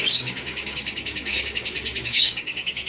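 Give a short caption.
A male lovebird chatters in a long, shrill, rapid-fire trill: the 'ngekek' of a bird that has gone 'konslet', a state of heightened breeding arousal.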